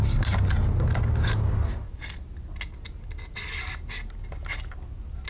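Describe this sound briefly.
A kitchen knife slicing raw chicken thinly.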